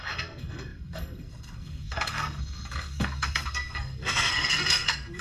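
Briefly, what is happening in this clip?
Repeated metallic clinks and rattles of a tall screw-type under-hoist support stand being set in place and its threaded post cranked up by its T-handle under an engine oil pan.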